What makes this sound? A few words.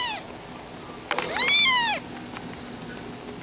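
kitten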